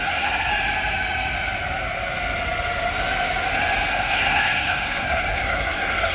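FPV quadcopter's brushless motors whining, the pitch drifting gently up and down as the throttle changes.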